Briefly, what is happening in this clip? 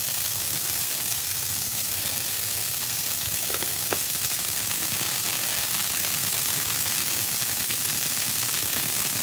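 Black Cat Wild Card 500-gram firework fountain spraying sparks with a steady hiss.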